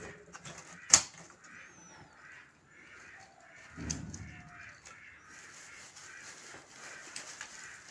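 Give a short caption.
Dry twigs and sticks snapping and clattering as they are broken by hand and dropped into a metal bucket as stove kindling: scattered sharp snaps and knocks.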